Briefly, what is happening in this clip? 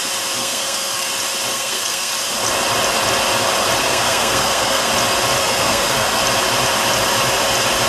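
Ender 5 Pro 3D printer rebuilt as a ZeroG Mercury 1.1, printing at high speed: the CPAP part-cooling blower hisses over the rapid stepper-motor moves of the print head.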